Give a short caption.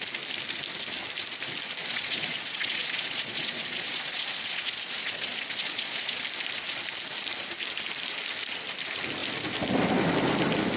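Heavy downpour in a summer thunderstorm: a steady hiss of rain.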